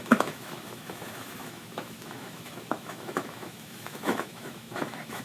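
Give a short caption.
Toy packaging being handled and pulled at: scattered faint clicks and rustles.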